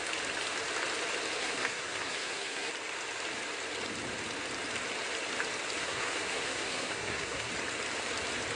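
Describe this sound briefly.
Heavy rain falling steadily on a roof, with water pouring off the eaves in an even, unbroken rush.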